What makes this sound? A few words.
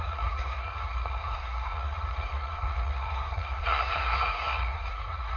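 model train horn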